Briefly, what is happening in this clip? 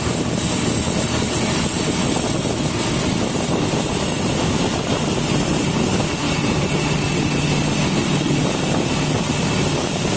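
Motorcycle running at a steady cruising speed. A low engine hum sits under a constant rush of wind and road noise.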